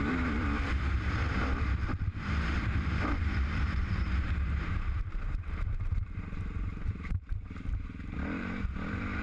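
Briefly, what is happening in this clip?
A motor vehicle's engine running and revving, its pitch rising and falling again and again, over a steady low rumble.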